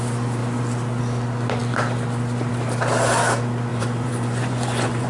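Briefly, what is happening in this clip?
Laces being threaded and pulled through the eyelets of a nylon and nubuck sneaker upper by hand: soft rubbing and rustling.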